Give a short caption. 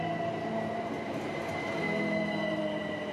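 Southern Class 377 electric multiple unit running into a platform and slowing, its electric traction whine falling steadily in pitch over the wheel and carriage rumble, with a thin steady high-pitched squeal from the wheels and brakes.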